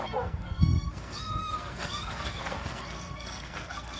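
Puppy giving a series of short, high-pitched yips and whines, with a dull thump about a second in.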